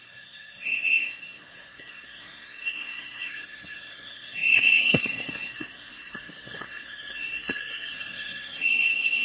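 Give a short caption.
Jungle ambience.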